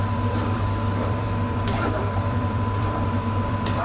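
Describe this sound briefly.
Wooden spatula stirring thick curry sauce in a nonstick wok, with a few soft scrapes and stirring sounds over a steady low hum and a faint steady high tone; the sauce is being cooked down to thicken.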